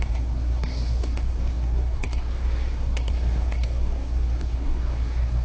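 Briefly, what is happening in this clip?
Computer keyboard being typed on in scattered short runs of key clicks, with a steady low hum underneath.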